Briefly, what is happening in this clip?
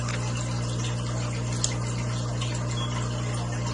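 Aquarium equipment running: a pump's steady low hum with water trickling and bubbling over it.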